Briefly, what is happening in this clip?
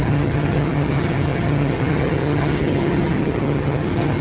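Intercity passenger coaches behind a DB class 101 electric locomotive rolling past the platform: a steady rumble of steel wheels on rail, with scattered clicks over rail joints.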